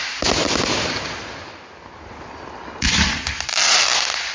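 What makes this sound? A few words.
fireworks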